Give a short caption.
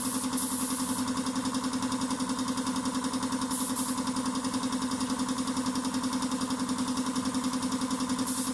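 Steady machine hum, with short bursts of hiss from a gravity-feed spray gun laying down clear coat, several times over.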